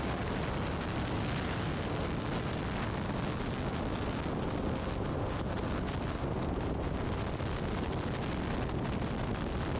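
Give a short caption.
Steady wind noise on the microphone of a moving Kawasaki Ninja ZX-10R, with its inline-four engine running underneath, the engine's pitch drifting slowly up and down.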